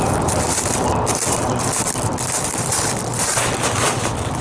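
Clear plastic packaging bag crinkling as it is handled and pulled open, in irregular sharp crackles.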